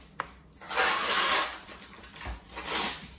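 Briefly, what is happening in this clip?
Disposable aluminium foil pan being handled and lifted off the counter: a few light clicks.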